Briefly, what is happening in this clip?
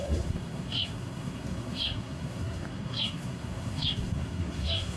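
Birds calling outdoors.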